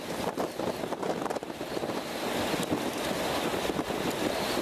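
Strong wind buffeting the microphone: a loud, gusty rushing that grows steadier about halfway through.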